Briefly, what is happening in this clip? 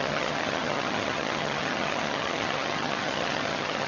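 Heavy hurricane surf breaking and washing over the shallows: a steady, unbroken rush of white water.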